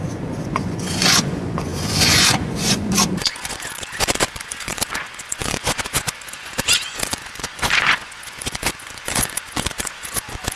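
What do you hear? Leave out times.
Irregular scraping and scuffing as wet concrete is scooped and pressed into a wooden box form lined with metal mesh, a tool and fingers scraping through the mix and against the wood.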